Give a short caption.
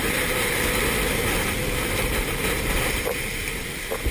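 Gale-force wind buffeting the microphone over the steady rush of breaking seas washing past a sailing yacht's hull, with a few louder surges of rushing water. Scattered sharp clicks and knocks come through throughout.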